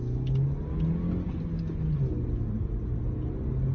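A car driving, heard from inside the cabin: engine hum and road rumble, with the engine note changing pitch a few times as it speeds up.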